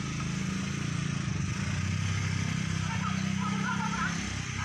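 A motor engine running with a steady low hum, which swells louder in the middle and then eases.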